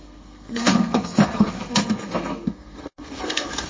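Plastic water bottles clattering and crinkling as they are grabbed off shelves and knocked together, a quick run of clicks and knocks. About three seconds in, the sound drops out briefly at an edit, then more clattering.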